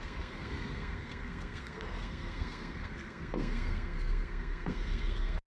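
Handling sounds of a wooden stir stick and plastic epoxy mixing cup, with a few soft knocks as they are lifted and set down on the workbench, over a low steady hum. The sound cuts off abruptly about two-thirds of the way through.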